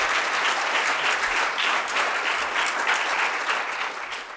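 Audience applauding, a roomful of people clapping, dying away near the end.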